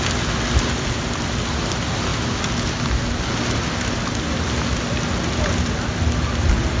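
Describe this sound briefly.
Ice pellets falling steadily in a heavy winter storm, a steady hiss with faint scattered ticks as they hit the ground, with a faint steady hum underneath.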